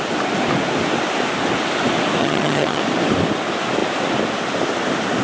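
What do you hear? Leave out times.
Ocean surf breaking steadily on a sandy beach, with wind buffeting the microphone.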